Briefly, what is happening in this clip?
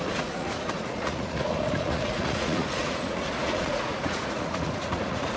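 Tank cars of a CN freight train rolling past at speed: a steady rumble with the clickety-clack of wheels over rail joints. A steady squeal from the wheels on the rail rides over it for much of the time.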